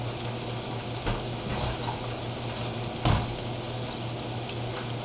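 Breaded tilapia fillets frying in oil in a skillet: a steady sizzle with faint crackles over a constant low hum. A single sharp knock sounds a little past halfway.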